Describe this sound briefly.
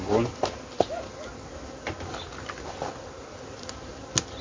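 Honeybees buzzing faintly and steadily from an opened hive, a calm colony that is still wintering. A few short clicks and light knocks come as the hive's inner board is handled.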